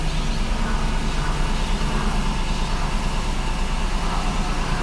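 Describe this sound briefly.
Steady low rumble and hum with a hiss over it, like a vehicle's cabin with something running.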